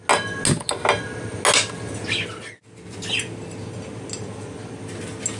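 Four sharp metallic clicks and knocks at a gas stove with an iron tawa on the burner, then a faint steady hum with a few soft ticks as the gas burns under the pan.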